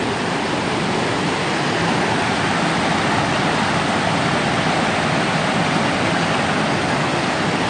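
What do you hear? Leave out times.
Mountain stream rushing over and around boulders in small cascades.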